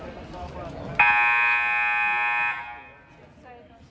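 Gym scoreboard buzzer sounding once, a steady loud tone that starts abruptly about a second in and stops about a second and a half later, calling the teams out of their huddles. Crowd and player chatter in the gym before and after it.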